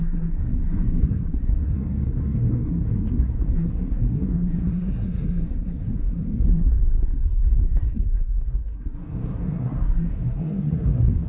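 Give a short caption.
Cabin noise of a 2023 Toyota Avanza 1.3 CVT cruising on a highway: a steady low rumble of tyres and engine.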